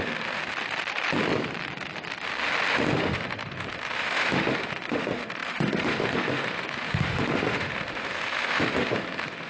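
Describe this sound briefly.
Aerial fireworks display: an irregular run of sharp bangs from shells bursting overhead, with a crackling, hissing wash that swells and fades between them.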